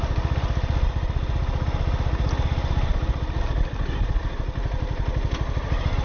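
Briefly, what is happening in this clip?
Honda CB190's single-cylinder engine running under way, heard from the rider's seat, its note shifting in pitch a few times with gear and throttle.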